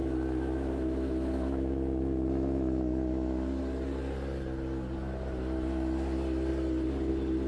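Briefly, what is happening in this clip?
Kawasaki ZX-10R inline-four with an Austin Racing exhaust being started.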